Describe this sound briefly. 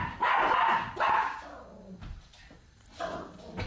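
Small dog barking several times in quick succession.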